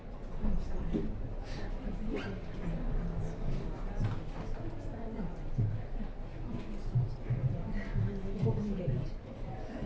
Oxford Brookes University, Gypsy Lane, Oxford - Brookes Library Study Space
Short 10-minute meditation in the study area of Brookes library. (Spaced pair of Sennheiser 8020s with SD MixPre6)